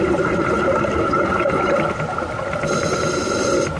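Scuba diver breathing through a regulator underwater: a steady rush of breath and bubbles, with a higher hiss for about a second near the end.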